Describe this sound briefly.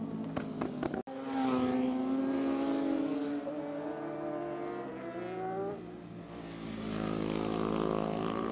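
Sportbike engines passing close by one after another through a curve, each engine note rising and falling in pitch as it comes and goes.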